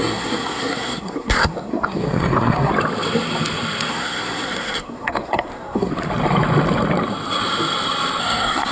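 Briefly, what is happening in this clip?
Scuba regulator breathing heard through an underwater camera housing.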